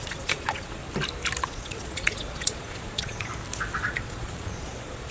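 Wet fresh herb stems being snapped and their leaves stripped off by hand, making irregular small snaps and crackles, with water dripping from the greens into a basin.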